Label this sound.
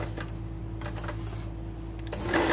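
sewing machine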